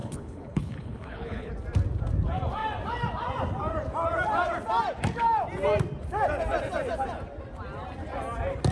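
Volleyball rally: a sharp smack of a hand on the ball about half a second in, then players shouting calls over one another, with more slaps on the ball. A long shout rises near the end.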